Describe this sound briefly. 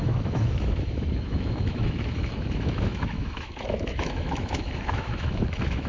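Wind buffeting the microphone on a mountain bike descending fast, over the rolling rumble of tyres on a dirt and gravel trail, with scattered clicks and rattles from the bike over rough ground.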